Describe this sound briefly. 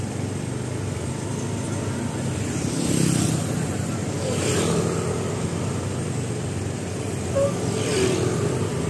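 Steady engine and road noise of traffic on the move.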